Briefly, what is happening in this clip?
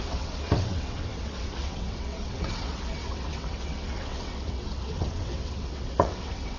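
Pigeon bhuna cooking down in a metal pot: the thick curry sauce sizzles steadily while a wooden spatula stirs it, knocking and scraping against the pot now and then.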